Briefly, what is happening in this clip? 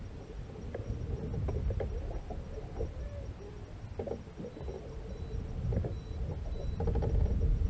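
Low, uneven rumble of water and wind around a small boat, with a faint wavering hum and scattered light knocks.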